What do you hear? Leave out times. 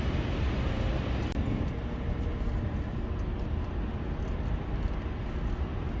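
Steady drone of a car cruising at motorway speed, heard from inside: low road and engine noise with no clear rise or fall in revs.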